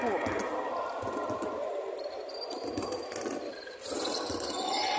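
A basketball bouncing on a wooden court during play, a few irregular thuds, with players' voices in the background.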